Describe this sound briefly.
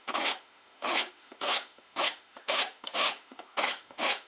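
Steel bench chisel scraping and paring along a groove in a block of wood.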